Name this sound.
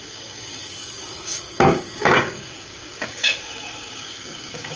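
wooden spoon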